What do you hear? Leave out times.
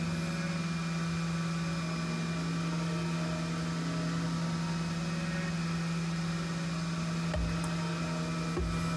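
Haas UMC-750 five-axis CNC mill cutting a metal block: a steady machining hum with one strong low tone and fainter tones above it as the spinning cutter takes its cut.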